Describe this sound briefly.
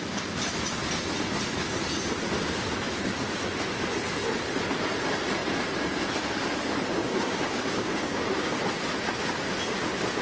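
Freight train of tank cars and covered hoppers rolling past close by: a steady rumble and rattle, with the wheels clicking over the rails.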